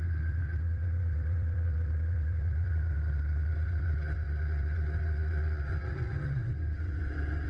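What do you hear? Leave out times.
Evinrude E-TEC G2 150 HO outboard, a direct-injection two-stroke V6, running at high speed with water rushing past the hull.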